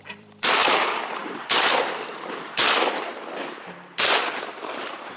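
Four shotgun shots at flying ducks, each a sharp crack with a trailing echo, about a second apart, the last after a slightly longer pause.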